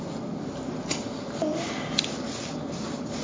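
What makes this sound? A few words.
room tone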